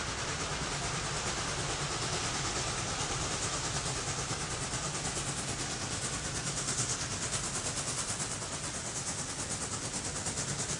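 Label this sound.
steam locomotive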